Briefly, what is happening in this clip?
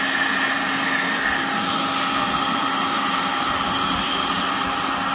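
Electric heat gun running steadily.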